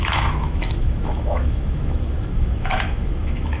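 Close-miked swallowing as a man drinks soda from a plastic cup: three separate gulps, one just after the start, one about one and a half seconds in, one near the end.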